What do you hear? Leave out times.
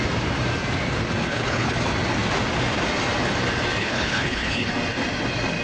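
BNSF freight train passing, its railcar wheels running steadily over the rails.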